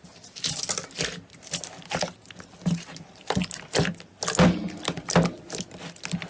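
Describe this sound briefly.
Hands pressing and squeezing a bowl of glossy slime: a dense run of wet crackling clicks and pops.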